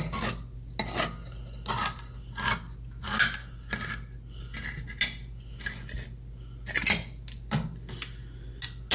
Sound effects > Objects / House appliances
OBJHsehld-Samsung Galaxy Smartphone, CU Can Opener, Manuel, Opening Can Nicholas Judy TDC
Opening a can with a manual can opener.
can, can-opener, foley, manual, open, Phone-recording